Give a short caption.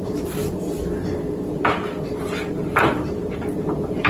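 Wooden spoons tapping against a metal baking sheet as they are laid out and turned in a shallow vinegar-and-water soak.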